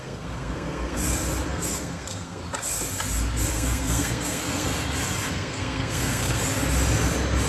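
Aerosol spray paint can hissing in a run of short and longer bursts, starting about a second in, over a steady low rumble.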